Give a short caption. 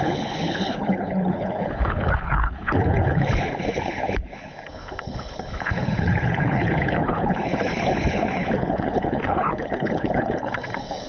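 Scuba regulator breathing heard underwater.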